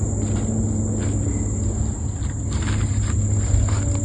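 Steady high-pitched insect chorus, with footsteps rustling through grass and weeds.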